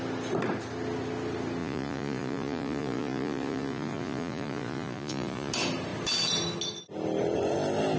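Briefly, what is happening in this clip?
Hammer striking a steel punch held in the eye of a rusty hatchet head clamped in a bench vise, driving out the remains of the old iron pipe handle. The metal-on-metal blows come in bursts.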